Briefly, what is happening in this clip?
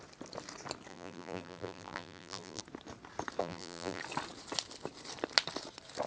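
Close-miked eating of pastries: bites and chewing with many small, irregular crunchy crackles and wet mouth sounds.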